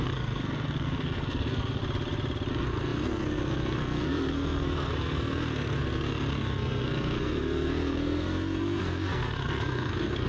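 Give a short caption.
Dirt bike engine running while riding.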